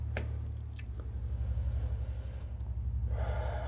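A person taking a sharp breath near the end, over a low steady hum, with one click early on.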